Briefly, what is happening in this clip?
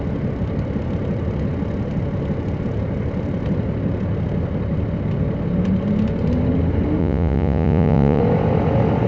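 Caterpillar C13 ACERT diesel engine of a 2007 MCI D4500CL coach running.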